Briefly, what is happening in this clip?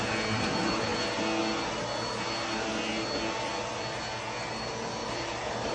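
Vacuum cleaner running steadily with a whine, sucking up dog hair and dust from a floor.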